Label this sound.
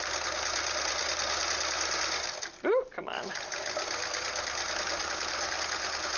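sewing machine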